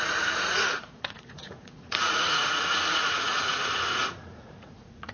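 Handheld cordless drill motor running in two short bursts, a steady whine, the first stopping about a second in and the second running from about two seconds in to past four seconds, with a few faint clicks between them.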